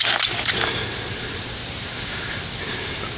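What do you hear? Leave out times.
Bow drill in use.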